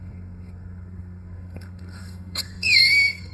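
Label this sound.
baby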